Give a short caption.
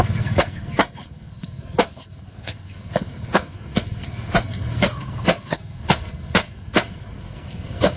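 Cleaver blade scraping the scales off a climbing perch on a wooden chopping block.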